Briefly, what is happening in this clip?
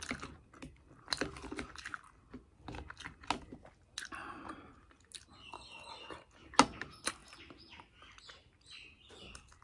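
A person chewing suji puri with curry, close to the microphone: mouth smacks and clicks at irregular intervals.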